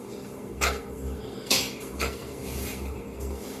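Kitchen knife slicing red bell pepper on a wooden cutting board: a few faint knocks of the blade on the board, unevenly spaced.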